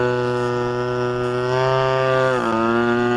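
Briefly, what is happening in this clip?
RC model airplane's motor and propeller droning in flight with a steady pitch.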